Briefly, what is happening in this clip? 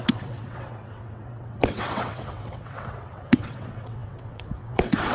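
'Kiss Me' consumer firework cake firing shot after shot.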